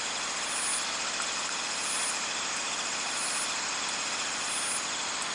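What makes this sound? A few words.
insects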